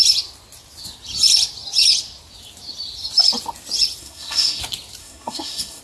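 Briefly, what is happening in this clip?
Hens feeding.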